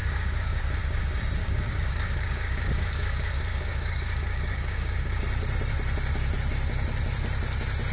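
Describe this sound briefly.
Kangra Valley Railway narrow-gauge diesel passenger train running past at a distance: a steady low engine and wheel rumble.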